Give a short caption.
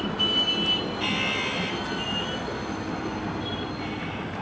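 Street traffic noise: motorbikes and auto-rickshaws running past in a steady rumble.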